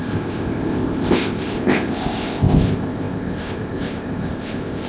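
Hands scattering and rubbing flour over a granite countertop: soft brushing and a few light taps, over a steady low hum.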